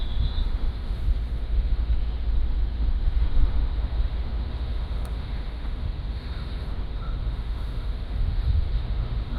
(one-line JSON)
{"title": "漁福漁港, Hsiao Liouciou Island - Small fishing port", "date": "2014-11-01 16:02:00", "description": "Small fishing port, Birds singing", "latitude": "22.35", "longitude": "120.39", "altitude": "7", "timezone": "Asia/Taipei"}